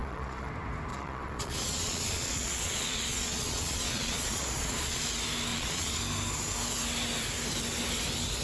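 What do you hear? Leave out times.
Water spraying onto a car's painted bonnet.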